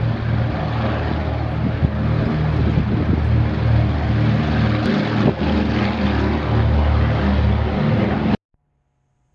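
Propeller aircraft engines running loud and close, with a slow regular throb. The sound cuts off abruptly about eight and a half seconds in.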